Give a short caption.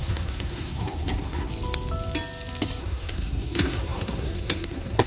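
Sliced onions sizzling as they fry in hot oil in a large metal pan over a wood fire, with the clicks of a metal spatula stirring against the pan.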